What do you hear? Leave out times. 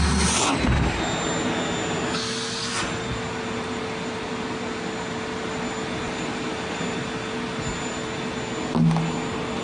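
White handheld stick vacuum cleaner running with a steady motor whine while its brush nozzle works over hair and bedding. The air rush gets much louder in several stretches.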